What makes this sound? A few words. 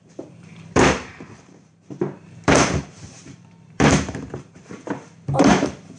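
plastic bottle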